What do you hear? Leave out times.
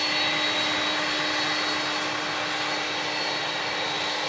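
Jet airliner engines running, a dense rushing noise carrying a steady high whine and a lower hum.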